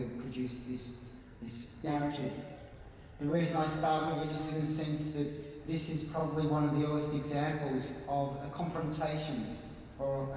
neoscenes: Talking Blak - Tony Birch